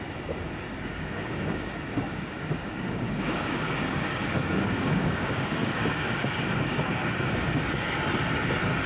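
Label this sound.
steam train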